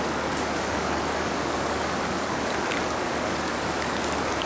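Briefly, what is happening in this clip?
A river rushing steadily: an even, unbroken hiss of flowing water. A few faint light clicks sit on top of it.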